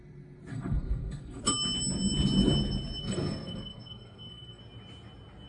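Elevator arrival chime: a single bell-like ding just before one and a half seconds in that rings on and fades over a few seconds, over the rumble of the elevator doors sliding open.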